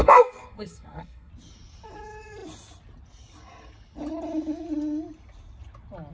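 Boxer dog vocalising to beg for tea: one short, sharp, very loud sound just after the start, then two drawn-out pitched calls. The first call is brief, about two seconds in; the second lasts about a second, from about four seconds in.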